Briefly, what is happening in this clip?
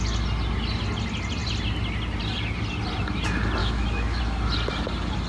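Birds chirping and twittering outdoors: many short high chirps.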